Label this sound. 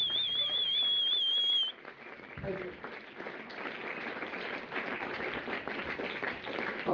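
applause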